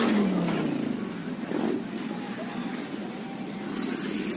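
Motorcycle engine sound whose pitch falls over the first second, then steady engine and road noise.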